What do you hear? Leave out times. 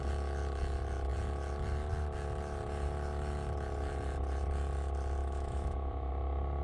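Small outboard motor running steadily at trolling speed.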